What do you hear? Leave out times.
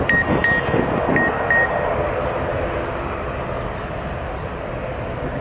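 Airbus A330-243's Rolls-Royce Trent 700 engines running at taxi power, a steady jet engine noise.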